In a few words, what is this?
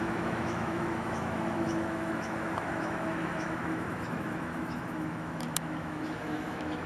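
traffic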